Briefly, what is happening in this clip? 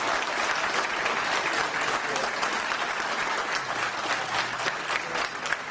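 A crowd of people applauding.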